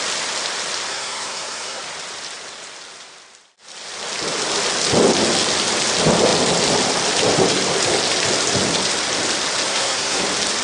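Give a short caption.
Steady night rain hissing.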